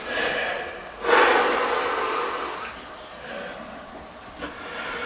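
A man breathing out hard, a long breathy exhale starting about a second in, with weaker short breaths after it: heavy breathing through the burn of an extremely hot sauce.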